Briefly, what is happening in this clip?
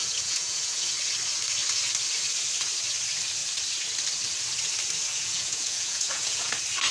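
Milkfish fillets sizzling steadily in hot oil in a frying pan.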